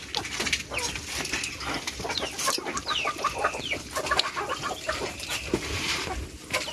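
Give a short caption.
Feeding poultry calling: clucking and short, high peeping calls scattered throughout, with many short clicks, as ducks, ducklings and chicks peck at scattered feed.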